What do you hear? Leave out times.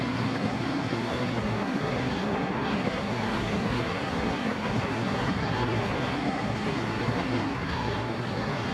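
Car interior at speed: a steady rush of road and wind noise with a constant low engine hum.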